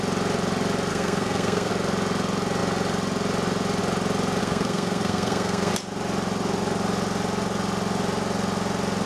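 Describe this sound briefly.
Honda single-cylinder four-stroke engine driving a brushless generator head, running steadily off load. The generator is measured a bit low on voltage and hertz, a sign that the engine is turning slightly slow and the head needs work.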